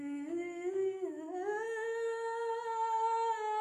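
A woman singing unaccompanied, holding one long wordless note that steps up in pitch twice early on and then holds steady.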